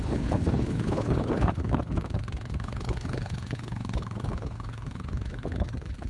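Suzuki King Quad 750 ATV's single-cylinder engine running as the quad drives past and away over rocky ground, growing a little fainter in the second half, with wind buffeting the microphone.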